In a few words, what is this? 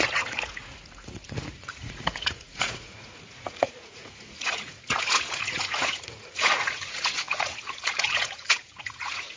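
water splashing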